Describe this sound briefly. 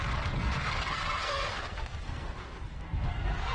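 Outrigger hydro RC racing boat's motor whining as the boat skims across the water.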